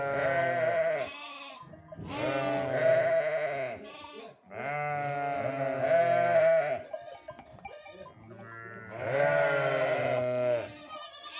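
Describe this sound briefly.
A flock of sheep and lambs bleating, one long wavering call after another, often overlapping, with short gaps between them.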